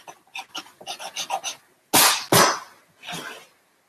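Pencil drawing faint short strokes on a canvas, then two loud, short breath sounds close to the microphone about two seconds in, half a second apart.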